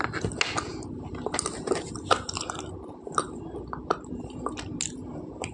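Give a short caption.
Close-up chewing of slate pencils: irregular crisp crunches and crackles in the mouth, with no steady rhythm.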